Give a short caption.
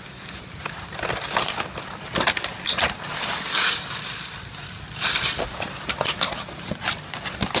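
Handling noise of a phone held close up.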